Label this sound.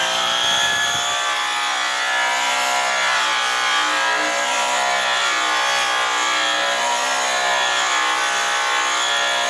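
grinder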